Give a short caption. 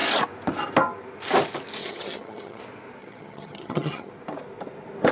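Trading card box packaging being opened by hand: plastic wrap and cardboard crinkling and tearing with many sharp crackles and taps.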